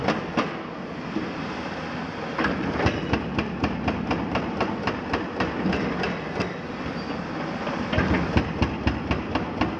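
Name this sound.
hydraulic breaker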